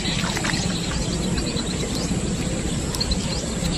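Outdoor background ambience: a steady low hiss with a few faint, short bird chirps.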